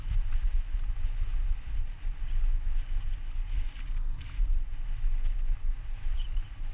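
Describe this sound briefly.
A steady low rumble of wind on the microphone and the mountain bike's tyres and frame rattling over a dirt downhill trail.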